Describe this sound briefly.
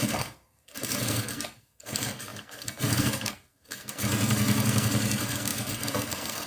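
Industrial lockstitch sewing machine stitching in four short runs, stopping and starting as the fabric is turned.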